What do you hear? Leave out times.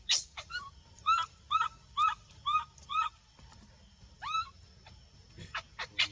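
Baby macaque crying in many short, high, squeaky calls.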